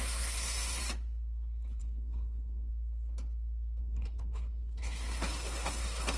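Milwaukee cordless drill/driver backing out the screws that hold an oven's thermal cutoff: a run of about a second at the start, a few small clicks, then a second run starting about five seconds in, its pitch dipping and rising as the trigger is eased.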